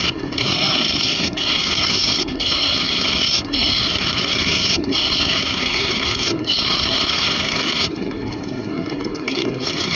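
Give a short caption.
Turning tool cutting into the inside of a spinning walnut bowl on a wood lathe: a rough scraping hiss that breaks off briefly several times as the tool leaves the wood, over the steady hum of the lathe.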